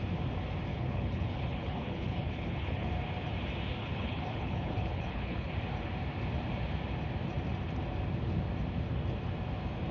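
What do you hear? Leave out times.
Steady running noise of a high-speed train at about 200 km/h, heard from inside the carriage: an even low rumble of wheels on rails with a fainter hiss above it.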